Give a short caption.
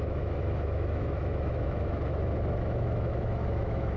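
Harley-Davidson Pan America's Revolution Max 1250 V-twin running steadily under way, its pitch drifting gently up and down with small changes in speed.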